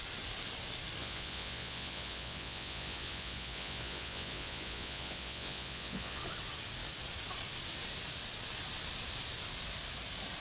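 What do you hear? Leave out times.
Dry evergreen Christmas tree burning fiercely, its needles going up in a loud, steady hiss of flame.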